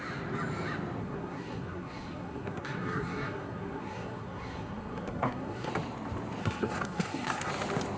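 Crows cawing again and again. About five seconds in comes a sharp click as a car door is unlatched and opened, followed by several lighter clicks and knocks.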